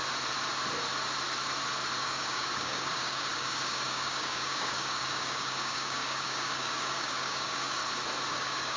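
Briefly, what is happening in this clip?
Tong Yang sawmill bandsaw running steadily, its loud continuous machine noise carrying a constant low motor hum and a steady high whine.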